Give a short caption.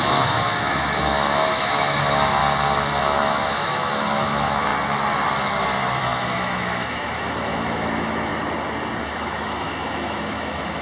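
Cessna 208B Grand Caravan's Pratt & Whitney PT6A turboprop running as the plane taxis, a high turbine whine over the propeller drone.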